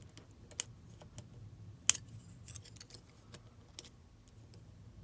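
Small metallic clicks and ticks of a hook pick working the discs of a Chubb AVA disc-detainer cam lock under tension, the sharpest about two seconds in, over a faint low hum.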